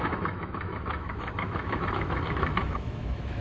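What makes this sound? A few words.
construction equipment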